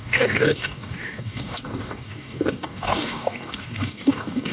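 Oar strokes in river water from a round coconut basket boat being paddled along: uneven splashing and swishing with scattered short knocks.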